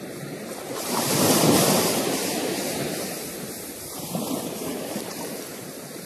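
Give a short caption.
Pacific surf washing around the rocks below a sea cliff, mixed with wind rushing on the microphone.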